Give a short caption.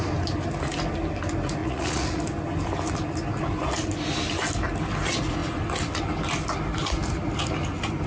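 A caracal biting and chewing a piece of raw chicken.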